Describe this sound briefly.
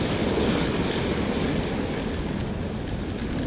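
Small waves washing against the rocks of a jetty, with wind buffeting the microphone.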